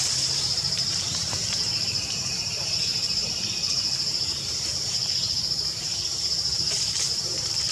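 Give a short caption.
Forest insects in a steady chorus, a high-pitched pulsing drone, over a low hum.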